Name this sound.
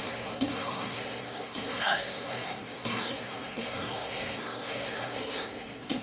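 frying food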